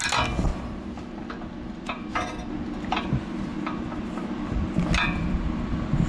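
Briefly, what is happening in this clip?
Socket wrench on a long extension being worked on a 13 mm bolt.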